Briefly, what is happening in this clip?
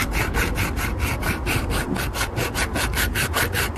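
Small hand file rasping back and forth in the tang hole of a steel knife guard clamped in a vise, enlarging the hole.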